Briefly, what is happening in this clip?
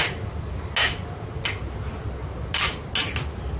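Small metal fork or spoon clinking against a ceramic bowl while picking up food.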